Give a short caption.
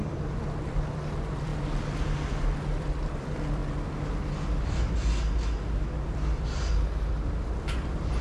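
Steady low engine rumble with a constant hum, and brief rushing noises now and then.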